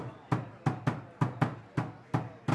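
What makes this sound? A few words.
drum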